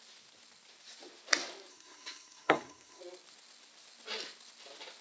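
Plastic Play-Doh tubs being picked up and set down on a table: a few short, sharp knocks, the two loudest about a second and a half and two and a half seconds in.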